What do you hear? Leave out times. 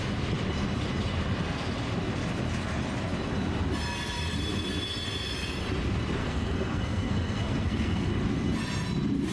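Loaded freight cars rolling past at close range: a steady rumble and clatter of steel wheels on rail, with high-pitched wheel squeals that come and go.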